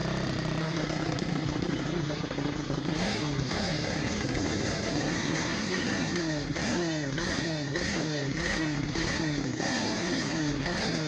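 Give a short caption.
125 cc pit bike single-cylinder four-stroke engine running on a bench test, loud throughout.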